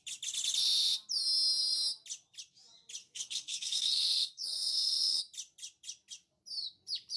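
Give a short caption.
Weaver birds singing: short, high, buzzy chattering phrases one after another, some opening with a quick run of ticks.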